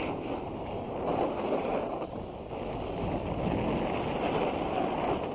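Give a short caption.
Wind rushing over an action camera's microphone as the rider slides downhill, mixed with the hiss of snow scraping under the rider's board or skis.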